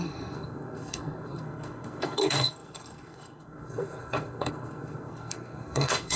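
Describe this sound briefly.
A vintage black sewing machine stitches through a fabric-covered dog collar strap.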